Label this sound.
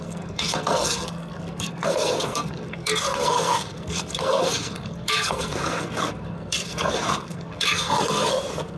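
stirring pot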